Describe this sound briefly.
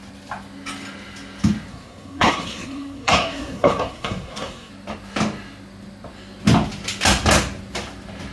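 Irregular knocks, taps and clatter of hands working at a kitchen counter as peeled red onions are put into a mini chopper, over a faint steady hum.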